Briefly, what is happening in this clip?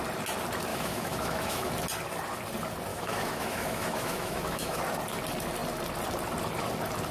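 Mutton gravy bubbling at a steady boil in a pressure cooker pot while a perforated metal ladle stirs it, with a few light clicks as the ladle touches the pot.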